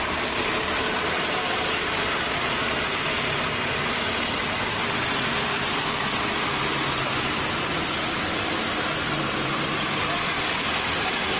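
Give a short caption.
Steady hiss of rain mixed with the traffic noise of vehicles in floodwater.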